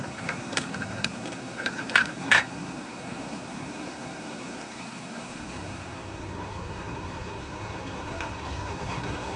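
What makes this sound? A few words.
plastic connector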